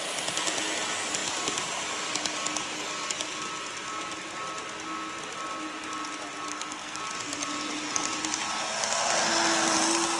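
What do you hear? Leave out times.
Model electric trains running on the layout track: a steady motor whine with fine rapid clicking of the wheels over the rails as an E257 series model passes.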